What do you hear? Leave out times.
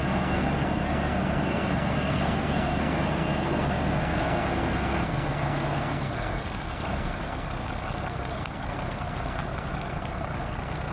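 The DT466 inline-six turbo diesel of a 1993 International 4900 dump truck running at idle.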